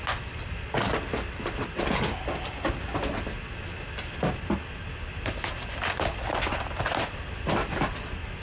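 Plastic Blu-ray and DVD cases being handled and moved: scattered clicks and knocks, the sharpest about six and a half seconds in.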